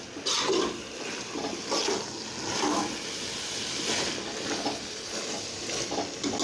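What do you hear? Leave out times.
Vegetables sizzling in oil in a large aluminium pot while a metal slotted spoon stirs and scrapes, clanking against the pot.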